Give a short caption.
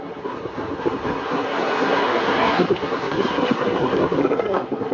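Wind rushing over the microphone of a camera moving at riding speed alongside a road cyclist.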